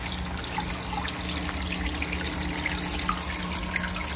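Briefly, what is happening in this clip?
Water trickling and dripping steadily in an aquarium-and-planter setup.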